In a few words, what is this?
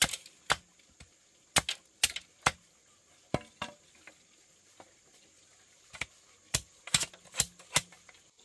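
knocks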